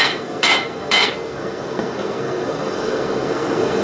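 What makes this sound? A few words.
hammer on anvil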